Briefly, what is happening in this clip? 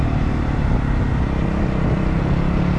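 Dirt bike engine under way, its revs rising and falling several times, over heavy wind noise on the microphone.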